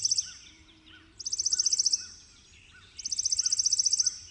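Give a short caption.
Chipping sparrow calling and singing.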